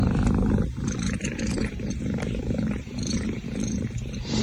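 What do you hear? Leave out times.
Kitten purring: a faint, steady low rumble, with a few soft taps over it.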